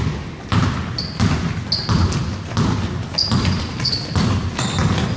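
Ball bouncing on a hard floor about twice a second, with short high squeaks between the bounces, in a large echoing hall.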